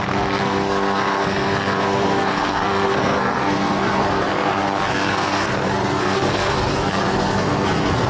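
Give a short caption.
Hughes OH-6 light helicopter's turboshaft engine and rotors running steadily with an even hum as it lifts off from the ramp and hovers.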